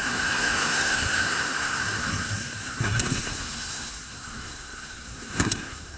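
Ocean surf washing up a sandy beach: a steady rushing hiss that swells and eases, with a few sharp knocks, the loudest near the end.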